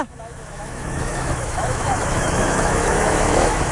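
Motorcycles riding along a rough dirt road: a steady low rumble of engine, tyres and wind that grows louder over the first second or so.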